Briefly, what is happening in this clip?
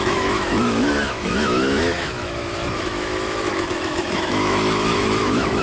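Suzuki RM250 single-cylinder two-stroke dirt bike engine being ridden, the revs rising and falling over and over with the throttle.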